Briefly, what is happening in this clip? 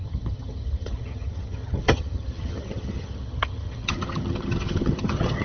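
Dishes and utensils handled while a meal is laid out.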